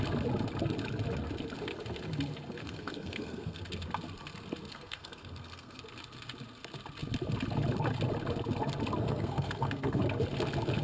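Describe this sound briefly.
Underwater.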